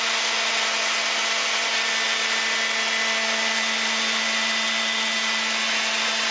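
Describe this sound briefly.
Electric router with a planing bit running steadily at a constant pitch while it is pushed back and forth in a planing jig, surfacing a rough maple board.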